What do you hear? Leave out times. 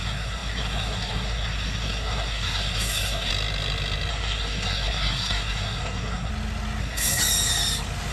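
Excavator diesel engine running steadily as the machine digs and swings mud.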